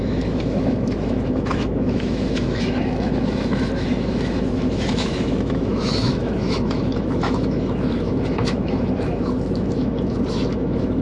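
Eating sounds: soft chewing, rustling and light clicks of utensils and a takeout food container, with one sharper click about eight and a half seconds in, over a steady low hum.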